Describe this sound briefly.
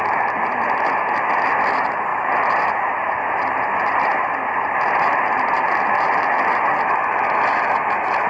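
Steady hiss of AM radio static from a Sangean portable radio's speaker tuned to 1510 AM, with no programme audible through the noise.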